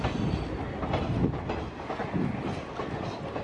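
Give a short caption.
Passenger train coaches rolling into the station with a steady rumble and the clickety-clack of wheels over the rail joints.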